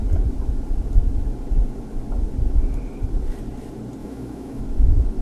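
Low, uneven rumble on the recording microphone, with no speech.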